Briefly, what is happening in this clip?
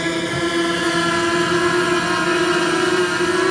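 DJI Mavic Mini quadcopter's propellers and motors whining steadily in flight, the pitch shifting slightly as it manoeuvres.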